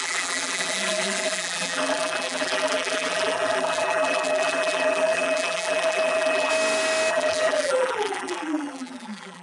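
Shark Rotator Powered Lift-Away canister vacuum running steadily on carpet with a constant whine. About seven and a half seconds in it is switched off and the motor winds down in a falling whine that fades over the last two seconds.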